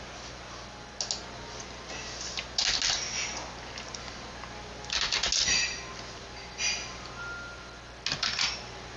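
Computer keyboard keys clicking faintly, in short groups of a few keystrokes every second or two.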